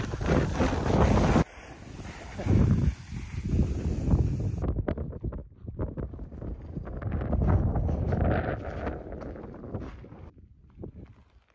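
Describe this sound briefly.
Wind buffeting the microphone.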